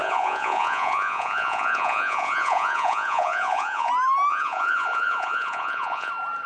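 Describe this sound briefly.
Sirens of several Hellenic Police patrol cars sounding at once as they drive past.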